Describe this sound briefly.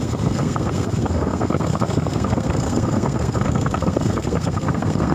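Vehicle engine running steadily, heard from on board while riding along a paved road, with road and wind noise.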